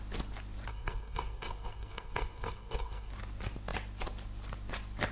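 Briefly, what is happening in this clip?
A deck of oracle cards being shuffled by hand.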